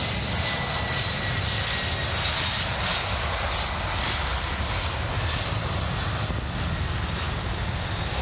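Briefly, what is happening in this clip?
Boeing 747-400 freighter's four jet engines at takeoff power as it accelerates past on its takeoff roll: a loud, steady roar with a high whine that drops slightly in pitch as the jet goes by.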